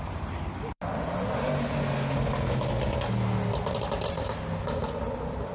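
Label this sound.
car exhaust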